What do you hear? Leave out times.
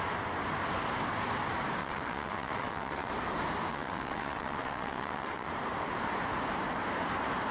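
Steady roar of city road traffic mixed with a diesel-hauled commuter train rolling along an elevated line.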